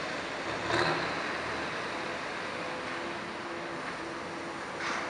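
The straight-piped Cummins diesel engine of an old FMC Link-Belt crawler crane running under load. It surges briefly about half a second in and again near the end.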